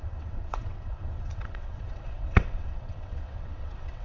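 Outdoor ambience: a steady low rumble of wind on the microphone, broken by four sharp clicks or ticks, the loudest a little past halfway.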